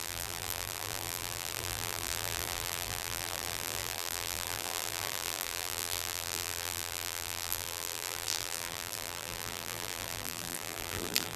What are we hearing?
Thunderstorm with Heavy Rain
A raw recording of thunderstorm that my father recorded, Istanbul, Turkey.
Heavy thunderstorm interrupting sleep at 3 am (but it didn't wake me up)
thunderstorm, shower, atmosphere, thunder-storm, weather, ambient, ambience, rain, drip, raining, nature, ambiance, rolling-thunder, storm, rumble, field-recording, lightning, water, thunder